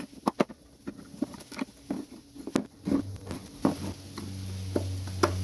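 Sharp plastic clicks, knocks and cracks as the plastic housing of a 2010 Mini Cooper S throttle body is pried apart with a flat screwdriver and its parts handled. A low steady hum comes in about halfway through and carries on to the end.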